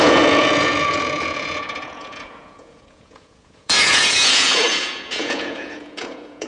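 Two loud crashes, each ringing out and fading: the first dies away over about two and a half seconds, and the second comes about four seconds in. A few light clicks and knocks follow.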